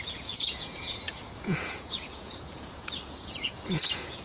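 Small birds singing faintly: a steady run of short high chirps and quick falling whistles, with two brief low falling sounds about a third of the way in and near the end.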